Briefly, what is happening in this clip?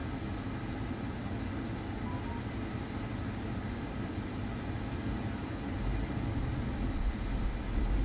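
Road noise inside a moving car driving on a snow-covered street.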